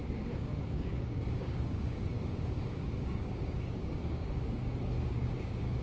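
Steady low hum and rumble inside a stationary Kawasaki Nippon Sharyo C751B metro car standing at a platform: the train's onboard equipment running while it waits, with no traction motor sound.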